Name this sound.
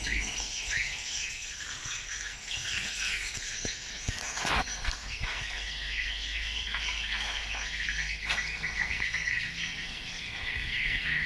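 swiftlet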